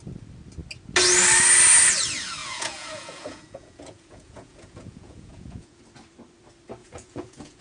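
Electric chop saw (miter saw) with a fine trim blade, switched on about half a second in and cutting white trim briefly, then released: its high motor and blade whine falls steadily in pitch as the blade winds down over about two seconds. Light knocks of the trim being handled follow.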